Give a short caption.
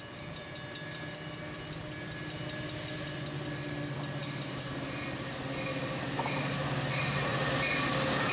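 Metra commuter train of stainless-steel bilevel cars.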